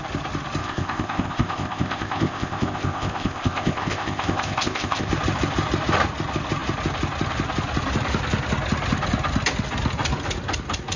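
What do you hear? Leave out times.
The 33-horsepower single-cylinder diesel of a three-wheeled công nông dump truck running with a steady, rapid chug while the dump bed tips to unload sand.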